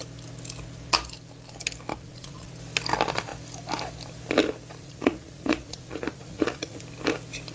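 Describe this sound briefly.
Close-miked chewing of a bite of chalk.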